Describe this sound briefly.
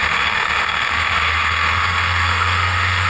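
Cage kart's engine running hard at racing speed, heard from onboard the kart. The loud, steady note shifts in pitch a few times as it laps the oval.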